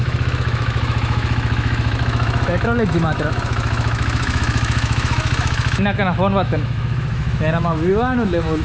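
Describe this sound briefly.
Motorcycle engine idling steadily at a constant low speed.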